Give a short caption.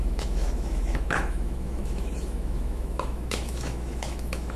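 Plastic tub and plastic bag being handled and worked with a hand tool: scattered light clicks and rustles.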